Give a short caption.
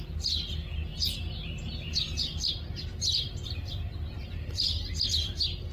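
Fledgling American robin begging for food.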